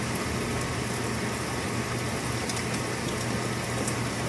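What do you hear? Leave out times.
Steady thunderstorm rain falling, an even hiss with scattered faint drop ticks.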